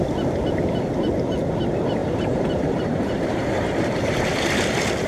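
Pacific surf washing over a rocky shore, a steady, unbroken wash of water noise. A faint high chirp repeats about twice a second through the first half.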